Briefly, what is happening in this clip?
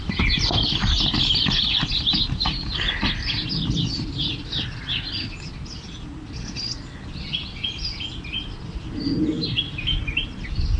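Small birds chirping faintly, many short quick calls throughout, over a faint outdoor hiss.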